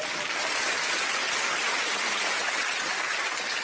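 Theatre audience applauding, a dense even clapping that eases slightly near the end.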